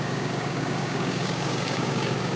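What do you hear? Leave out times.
Orec Rabbit RM980F 4WD ride-on brush mower running steadily under load as its deck cuts through tall, dense weeds, with a steady high whine over the engine.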